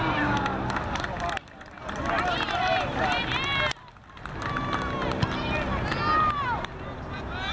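Several high-pitched voices shouting and calling out across a youth soccer field, overlapping one another. The sound drops out abruptly twice, about one and three and a half seconds in.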